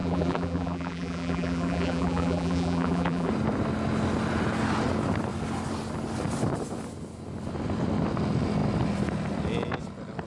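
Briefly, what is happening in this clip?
Motorcycle engine running at a steady cruise with heavy wind noise on the microphone.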